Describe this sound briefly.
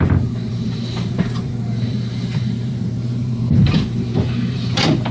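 Inside a train, a steady low hum runs under a few sharp knocks and clunks that come at uneven intervals, like doors or fittings banging.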